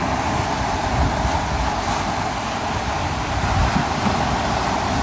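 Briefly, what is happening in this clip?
Small sea waves washing up on the shore, a steady rush of surf, with wind buffeting the microphone in uneven low gusts.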